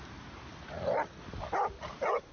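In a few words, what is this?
dog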